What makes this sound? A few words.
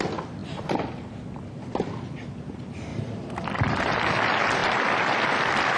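tennis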